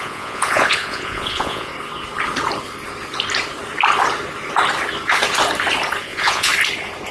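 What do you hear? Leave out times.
Hands splashing and sloshing in shallow muddy water while groping for and grabbing a fish.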